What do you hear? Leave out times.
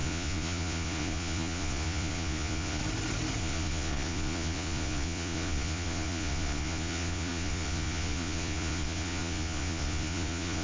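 Carburetted Toyota 5-valve 4A-G four-cylinder engine just after starting.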